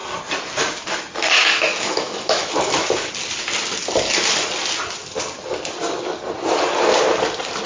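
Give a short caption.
Plastic bag crinkling and cardboard packaging rustling and scraping as a keyboard in its plastic wrap is handled and lifted out of its box, with irregular small knocks throughout.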